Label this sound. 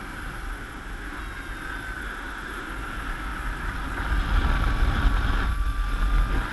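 wind noise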